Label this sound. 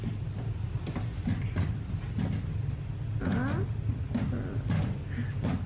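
paper cards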